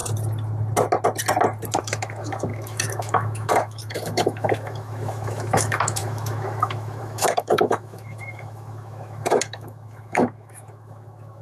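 Irregular small metallic clicks and clinks from pliers gripping and working a cotter pin out of the clutch pedal's clevis pin, over a steady low hum.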